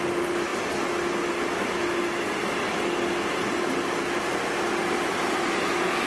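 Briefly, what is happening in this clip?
DB Regio double-deck regional train rolling past, with a steady rumble of wheels on rail and a low hum that keeps breaking off and coming back.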